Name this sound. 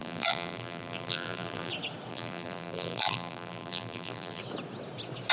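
birds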